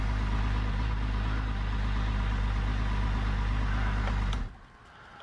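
Evinrude E-TEC 300 two-stroke outboard idling steadily, then shut off about four and a half seconds in; a short click follows near the end.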